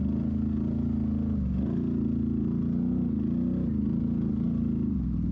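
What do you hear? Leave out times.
ATV engine running steadily under load while the quad wades through deep creek water, with water churning around the machine.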